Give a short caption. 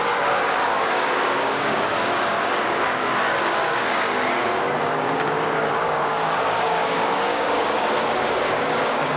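Several dirt-track stock car engines running hard at race speed. Their overlapping engine notes rise and fall as the cars circle and pass, loud and unbroken throughout.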